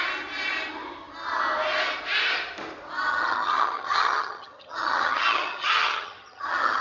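A class of young children chanting a lesson aloud in unison, in loud phrases of about a second each with short breaks between them.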